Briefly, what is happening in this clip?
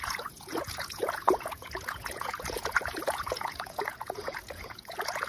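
A hand swishing and splashing in shallow, muddy pond water, a steady run of small splashes and drips.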